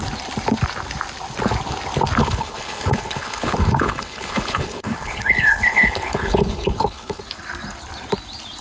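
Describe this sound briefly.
Rain falling in woodland as a steady hiss, with scattered drips and knocks.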